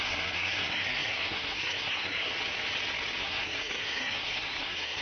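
Heavy monsoon rain pouring onto a wet street, a steady dense hiss, with a low rumble of street traffic underneath.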